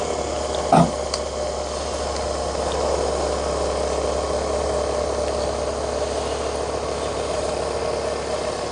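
Handheld percussion massage gun running steadily against a person's upper back, a steady motor hum. One sharp click about half a second in.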